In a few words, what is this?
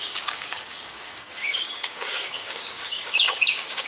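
prawn shell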